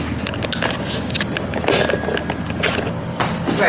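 Handling noise: a string of sharp clicks and knocks with some rustling as the camera is moved and set down and things are packed into a suitcase.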